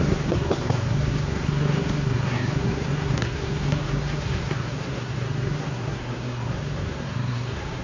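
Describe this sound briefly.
Steady low engine rumble of background traffic, with a faint hum that wavers slightly.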